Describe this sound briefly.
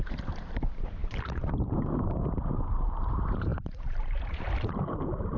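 Shallow sea water sloshing and splashing over rocks close around the microphone.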